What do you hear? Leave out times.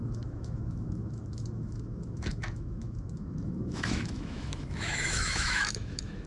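Water sloshing and splashing around a kayak.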